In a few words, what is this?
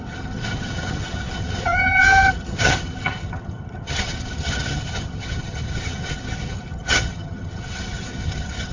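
kitten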